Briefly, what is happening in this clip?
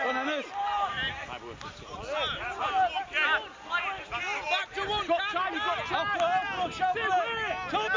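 Overlapping shouts and calls from boys playing a rugby league match and from adults on the touchline, with no single voice clear.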